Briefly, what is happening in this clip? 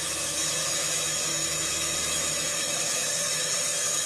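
Mazak QT-Compact 200MSY CNC turning centre milling a metal workpiece with its driven end mill: steady machining and cutting noise, with hum tones that start and stop as the axes feed.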